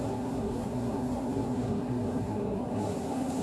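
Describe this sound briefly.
A steady machine hum with one strong constant low tone, as from a motor or appliance running.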